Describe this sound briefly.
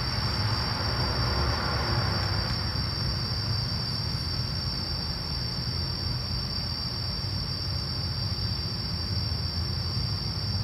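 Crickets singing in a continuous high trill over a low, uneven rumble.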